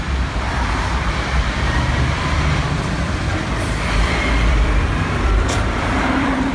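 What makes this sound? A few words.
bus engine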